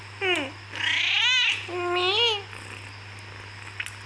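Tortoiseshell Persian cat meowing: three short meows in quick succession, the middle one the loudest, then quiet with a few faint clicks.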